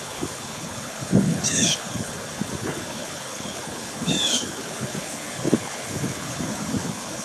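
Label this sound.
bird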